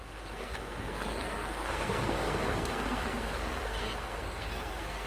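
Sea surf breaking and washing up a sandy beach, a steady rushing that fades in from silence and swells over the first couple of seconds.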